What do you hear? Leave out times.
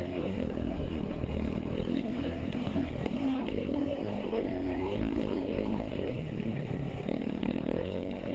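KTM dirt bike engine running under the rider, its pitch rising and falling repeatedly as the throttle is worked along a dirt trail.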